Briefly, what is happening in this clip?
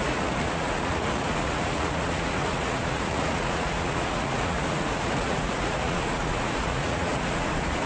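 A river rushing steadily over rocks and small rapids: a constant, even rush of water.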